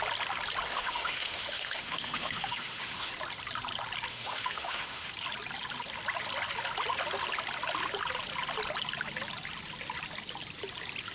Sounds of turbulent water flowing through a tree branch as wind gusts alternately lift it and blow it back into the river channel.